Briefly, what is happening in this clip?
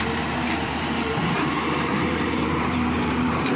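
Doosan 140-class wheeled excavator's diesel engine running steadily as its hydraulics swing the boom and drive the bucket into the soil, with a few sharp knocks.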